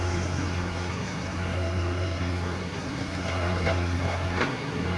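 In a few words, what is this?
chainsaw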